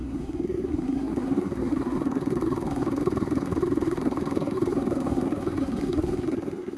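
Suzuki two-cylinder four-stroke outboard engine running steadily out of the water with no cooling water through it, the run that overheats it and logs an overheat code. Its sound drops in level near the end.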